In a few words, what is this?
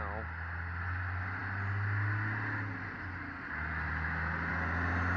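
vehicle engine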